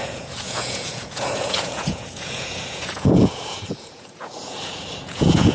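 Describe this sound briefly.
Footsteps on grass and handling noise from a handheld camera: soft rustling.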